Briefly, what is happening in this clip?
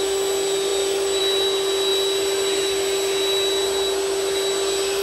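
Electric air pump blowing air through a hose into a large PVC inflatable ride roll, running steadily with an even hum and a thin high whine.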